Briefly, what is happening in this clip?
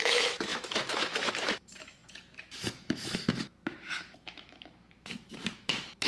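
Making a protein shake at a kitchen counter.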